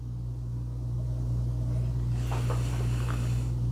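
A taster's breath after a sip of bourbon: one noisy rush of air about two and a half seconds in, over a steady low hum.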